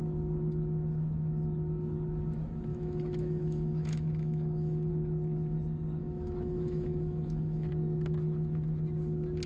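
Steady cabin drone inside an Airbus A319 on the ground: an even rumble with a low hum and a few steady higher tones, plus a few faint clicks near the end.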